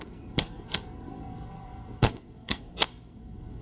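Flap of a pet door swinging and clacking against its aluminium frame as it is pushed by hand: about six sharp clacks at irregular intervals.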